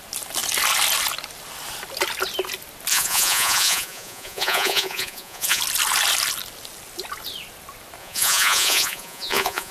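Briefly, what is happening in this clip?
Water splashing and sloshing in a plastic bowl as hands wash sweet potatoes, rubbing and turning them in the water.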